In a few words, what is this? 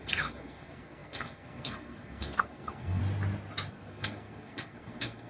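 chewing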